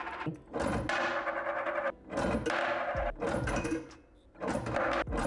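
Cast-iron skeleton mechanical coin bank being worked, its metal arm and lever mechanism clattering in a series of irregular rattles, each lasting about a second, as the arm swings up to the skull's mouth to swallow the coin.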